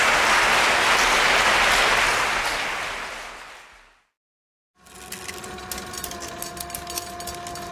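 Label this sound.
applause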